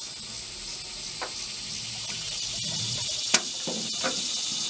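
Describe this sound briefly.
Insects droning steadily at a high pitch.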